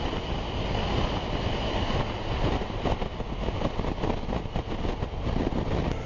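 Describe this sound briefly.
Motorcycle cruising at steady speed: the engine's steady drone under heavy wind rush on the microphone.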